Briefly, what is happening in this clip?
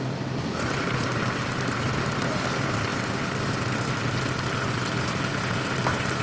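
Pot of rice, vegetables and broth boiling hard, bubbling steadily, with a steady low hum underneath.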